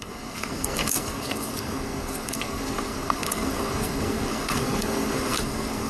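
Small sharp clicks and taps of an SD card being handled and pushed into a laptop's card slot, the loudest about a second in, others scattered through, over a faint steady hum.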